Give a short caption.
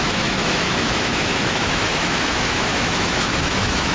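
Heavy thunderstorm rain falling in a steady, dense hiss.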